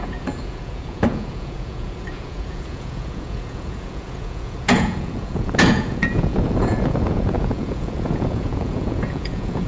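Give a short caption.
Sharp metal-on-metal blows on a Kenter shackle as it is knocked apart.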